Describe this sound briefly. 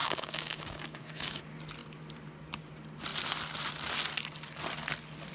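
Foil trading-card pack wrappers being torn open and crinkled by hand, in repeated bursts.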